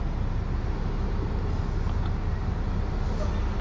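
Semi-truck diesel engine running steadily at low speed, a low rumble, while the tractor-trailer is slowly maneuvered into a loading dock.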